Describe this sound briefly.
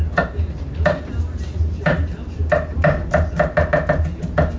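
Knife mincing garlic on a cutting board.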